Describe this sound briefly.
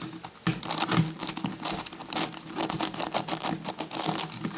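An MF8 Gigaminx's plastic layers being turned rapidly by hand, giving dense runs of clicks and clacks.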